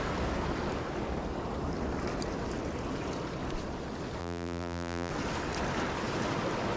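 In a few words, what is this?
waves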